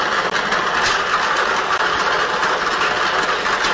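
Air-mix lottery ball machine running: a steady blower rush with the plastic balls tumbling and clicking inside the clear mixing chamber.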